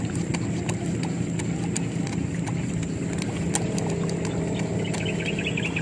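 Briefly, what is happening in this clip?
Steady low hum with scattered faint clicks.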